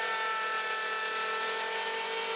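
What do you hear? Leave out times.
CNC milling machine. It opens with a low steady hum and many scattered clicks.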